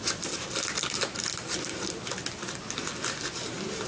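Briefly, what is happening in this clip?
Thin plastic bag crinkling faintly in small irregular crackles as it is handled.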